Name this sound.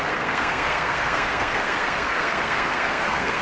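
applause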